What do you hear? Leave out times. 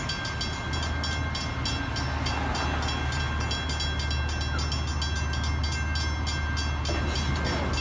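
Boxcars of a California Northern freight train being shoved slowly through a grade crossing, a steady low rumble, with the crossing signal's warning bell ringing over it in an even, repeating pattern.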